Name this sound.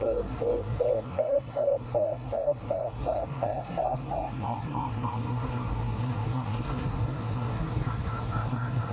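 variometer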